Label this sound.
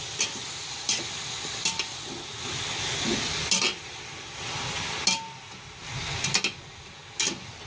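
stirring pot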